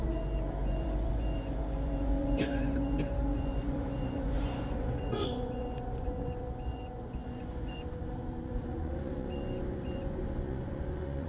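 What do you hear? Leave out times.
Engine and road noise heard from inside a Mahindra Scorpio SUV on the move: a steady low rumble whose engine note drifts up and down a little with the throttle. A faint high pipping tone comes and goes.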